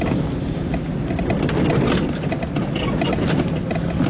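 Pickup truck (2000 Chevrolet Silverado on 33-inch tyres) heard from inside the cab, crawling over a very rough gravel road: a steady low rumble of engine and tyres with frequent knocks and rattles as it bounces, and a heavier jolt about two seconds in.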